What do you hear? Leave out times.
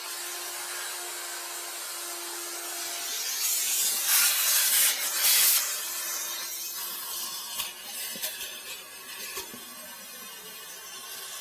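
Wet-dry vacuum motor running steadily with an airy hiss and a held hum, used on a frozen, blocked sink drain.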